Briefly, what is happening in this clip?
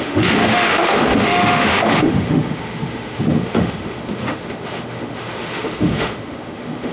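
JR Central 373 series train car standing at a station stop: scattered clicks and knocks.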